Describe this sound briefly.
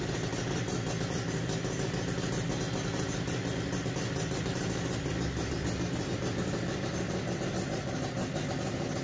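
Homemade two-cylinder two-stroke motorcycle engine, converted from a single cylinder, running through twin exhausts.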